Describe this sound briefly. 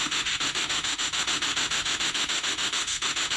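Spirit box scanning through radio stations: a steady hiss of static chopped into rapid, even pulses as it sweeps, used as a question-and-answer session with spirits.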